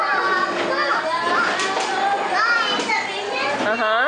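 A group of children talking and calling out all at once: a steady, overlapping chatter of high voices with no single speaker standing out.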